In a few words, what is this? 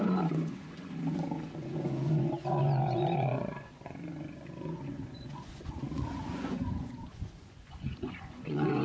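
hippopotamus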